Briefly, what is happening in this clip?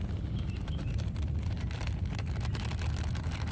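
Plastic instant-noodle seasoning sachets crinkling and crackling in irregular short clicks as they are torn open and squeezed out over a bowl, over a steady low hum.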